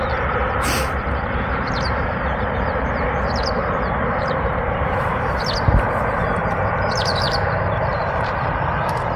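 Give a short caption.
Small birds chirping repeatedly over a steady rushing background.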